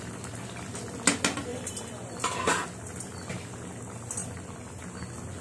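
Bread pakoras deep-frying in hot oil in a frying pan, a steady sizzle. A utensil clicks and scrapes against the pan several times in the first few seconds as the pakoras are turned.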